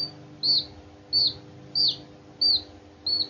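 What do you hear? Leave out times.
Baby chicks peeping.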